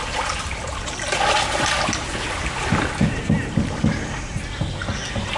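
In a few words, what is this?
waves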